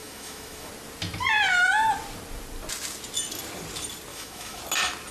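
A domestic cat meowing once, a single wavering call of under a second about one and a half seconds in. A few faint high clicks follow, then one sharp click near the end.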